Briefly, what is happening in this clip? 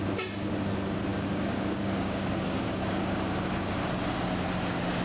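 Heavily loaded trucks' diesel engines labouring slowly up a steep climb, a steady low drone.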